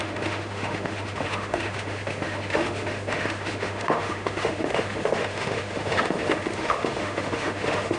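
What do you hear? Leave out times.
A kitchen utensil stirring and scraping thick tart dough in a mixing bowl, working in the freshly added ground almond, with many small irregular knocks and scrapes against the bowl.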